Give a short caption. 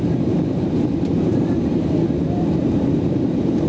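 Steady cabin noise inside a Boeing 737 airliner in flight: the jet engines and the airflow over the fuselage make an even, unbroken low drone.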